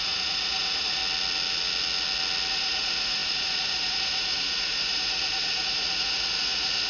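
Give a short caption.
Maxtor 8051A 41MB 3.5-inch IDE hard drive spinning with a steady whine, its spindle bearings not very good, while the head actuator chatters through rapid seeks in a seek-time benchmark.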